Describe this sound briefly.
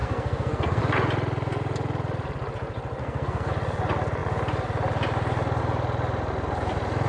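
Small motorbike engine running as it is ridden slowly.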